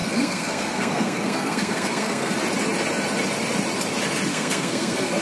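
Passenger train coaches rolling past on the track, a steady, even rumble of wheels on rails.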